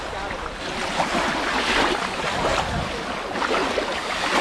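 Small waves washing and lapping on a sandy shoreline, with wind rumbling on the microphone.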